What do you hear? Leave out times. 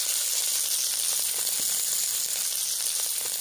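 Food frying in hot oil in a clay pot.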